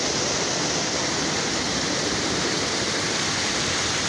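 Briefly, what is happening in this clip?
Small waterfall pouring over rocks.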